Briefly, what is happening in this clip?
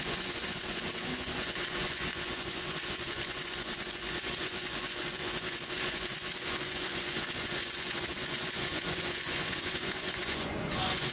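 Steady welding-shop noise: a continuous crackling hiss of the kind arc welding makes, with a machine hum underneath.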